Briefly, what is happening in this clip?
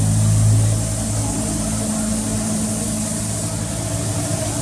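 A motor running steadily.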